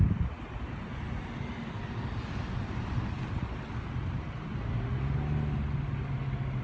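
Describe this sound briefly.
Street traffic.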